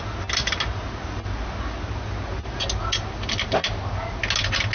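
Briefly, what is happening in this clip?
Small steel parts of a Marlin 1894 lever-action rifle's action clicking and tapping as they are handled and the hammer is worked into position in the receiver.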